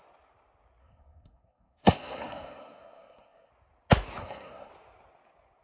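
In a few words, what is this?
pistol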